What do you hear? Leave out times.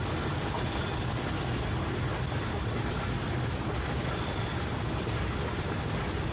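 Steady rush of running water.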